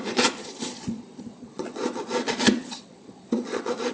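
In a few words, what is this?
knife slicing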